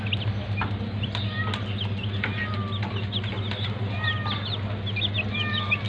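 Young chicks peeping: a steady stream of short, high chirps, several a second, with a few longer sliding calls among them, over a steady low hum.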